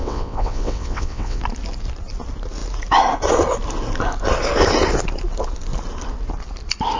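Close-miked eating sounds of soft, falling-apart braised pork: lip smacking, sucking and chewing, with many small sticky clicks and a few louder noisy sucks a second or two apart.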